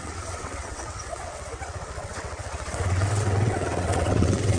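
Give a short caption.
Motorcycle engine running while riding, heard from on the bike.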